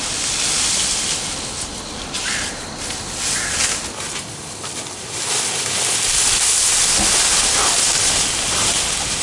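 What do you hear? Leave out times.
Dry straw rustling as it is handled and shifted.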